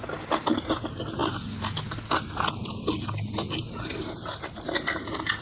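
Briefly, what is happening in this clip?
Close-miked chewing and biting with frequent crisp crunches: a person eating a rice meal with salted fish and raw vegetables.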